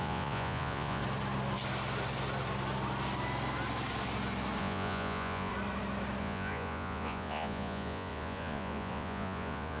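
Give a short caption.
Fire engine running with a steady low drone as a firefighting hose line sprays water onto a burning car.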